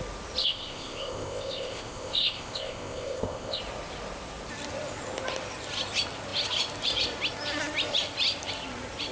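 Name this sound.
bird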